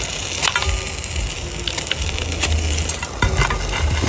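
The back of a knife scraping burnt, crispy bread crust off the edges of a hot cast-iron hobo pie iron. There is a sharp click of the blade striking the iron under a second in, and a few more knocks near the end.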